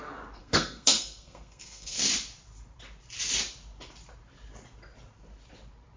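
Handling noise as the blanket and sling under the dog are moved: two sharp knocks about half a second in, then two short rustling hisses.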